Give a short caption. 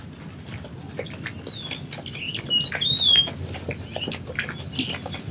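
Birds singing and calling in a busy dawn chorus.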